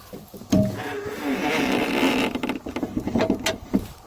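Land Rover Discovery 2 bonnet being raised: a sharp click just under a second in, then a drawn-out creaking as it lifts, and a few quick clicks near the end.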